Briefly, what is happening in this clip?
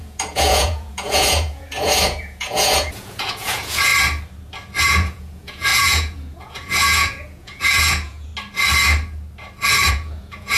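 Hand filing with a round file, rasping back and forth across a hardened steel knife blade held in a vise to cut small notches along the spine.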